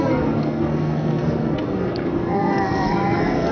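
Steady road and engine noise inside an Audi A6 Quattro's cabin while it drives. A high, wavering wordless cry, sliding up and down in pitch, fades out at the start and comes in again about two and a half seconds in.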